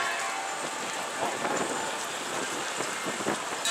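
Two short horn blasts, one at the very start and one near the end, over the steady noise of a walking crowd on a road.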